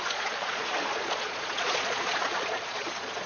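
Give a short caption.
Water lapping gently against a small boat's hull.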